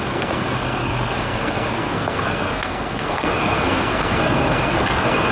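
Steady outdoor background hum of distant traffic, with a few sharp clicks and some faint short high chirps.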